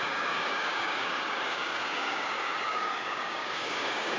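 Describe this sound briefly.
A class 189 (Siemens ES 64 F4) electric locomotive approaches and passes at speed. Its whine falls in pitch as it goes by. A long intermodal freight train of container and trailer wagons follows, rolling past with steady, loud wheel-on-rail noise.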